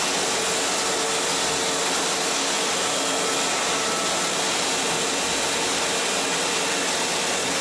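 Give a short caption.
Steady hum and hiss of machinery running in a machine shop, with a constant mid-pitched tone.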